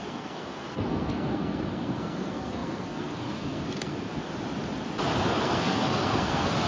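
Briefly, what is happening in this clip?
A small mountain creek rushing over rocks and little cascades.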